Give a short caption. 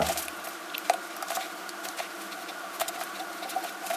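A hand tap cutting threads into a steel block held in a vise, making frequent small irregular clicks and ticks as it is turned with a tap wrench. A faint steady hum of tones lies underneath.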